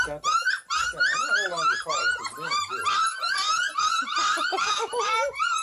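A litter of hungry Redbone Coonhound puppies whining and squealing, many short high cries that rise and fall and overlap several times a second without a break.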